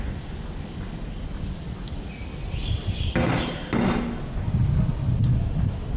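Two sharp knocks about half a second apart, the loudest sounds here, over a steady low rumble.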